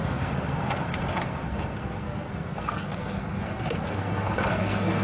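Steady low street hum with a few light clicks and a faint trickle of liquid as a puri is dipped into a clay pot of green spiced pani.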